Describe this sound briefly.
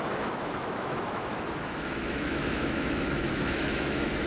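Wind rushing over the microphone of a moving car, mixed with tyre noise on a wet road.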